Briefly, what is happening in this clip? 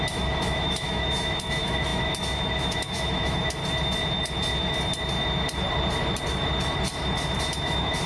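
Railcars rolling past with their steel wheels squealing against the rail, a steady high-pitched squeal held over a low rumble and many quick clicks from the wheels.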